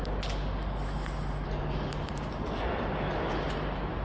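Steady low background hum with a few faint, scattered clicks.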